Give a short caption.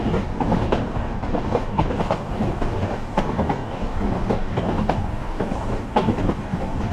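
Narrow-gauge passenger coach rolling along the track: steel wheels clicking and clattering over the rails under a steady rumble of the moving car.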